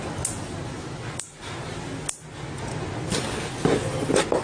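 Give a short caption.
Handling noise from a small hand-wired circuit of relays, capacitors and wires being held and moved on a workbench: a few sharp clicks and soft rustling.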